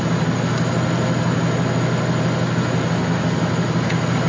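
Vehicle engines idling with a steady low hum.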